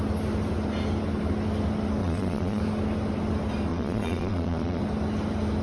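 Steady ambient hum of a city apartment alley: an even low mechanical drone with a constant low tone over a soft rushing background. Two faint high-pitched sounds come through, about a second in and again just after four seconds.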